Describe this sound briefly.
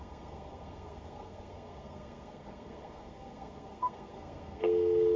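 Cordless Uniden DECT 6.0 phone: a few short key beeps.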